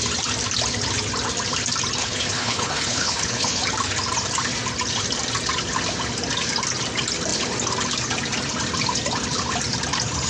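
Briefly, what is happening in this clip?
Top-loading agitator washing machine running a wash: water and suds sloshing around the load over a steady low motor hum.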